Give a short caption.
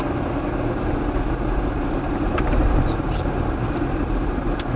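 Car engine and tyre noise heard from inside the cabin while driving, a steady low rumble with a few faint ticks.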